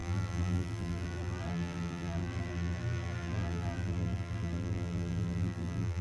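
Electric ducted server fans of an RC hovercraft running loud, their pitch rising and falling as the throttle changes.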